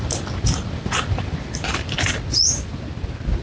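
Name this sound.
bird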